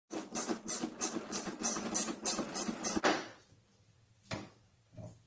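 Hand ratchet wrench turning the nut on the seat-hinge bolt, ratcheting rapidly at about five strokes a second for about three seconds before stopping sharply. Two single knocks follow near the end.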